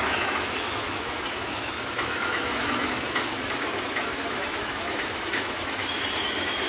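Busy street ambience: a steady wash of traffic and bustle, with small scattered clicks and knocks and a faint high tone in the second half.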